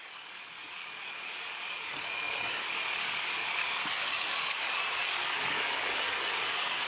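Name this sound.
light aircraft engine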